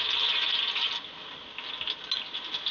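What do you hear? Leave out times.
Socket ratchet clicking as it loosens the plastic oil filter housing cap, with a few loud rattles of the tool.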